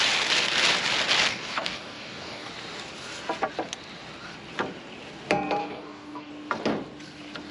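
Wooden 2x4 boards knocking against each other and the truck as a stack is shoved into place on a pickup: a handful of separate clunks, one a little past the middle setting off a metallic ring that hangs on. Wind rushes over the microphone at the start.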